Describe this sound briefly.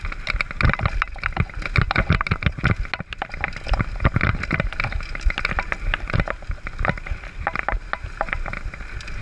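Downhill mountain bike riding fast over a bumpy dirt trail: a steady rushing noise with constant rattling and irregular knocks as the bike hits roots and bumps.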